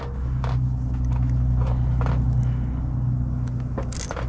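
A low, steady motor drone starts right at the beginning and holds, easing off near the end. Over it come light scattered clicks and taps of metal hardware being handled on a solar racking rail.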